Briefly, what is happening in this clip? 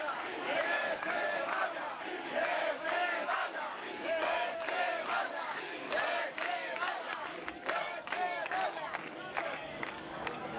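A large protest crowd shouting and cheering.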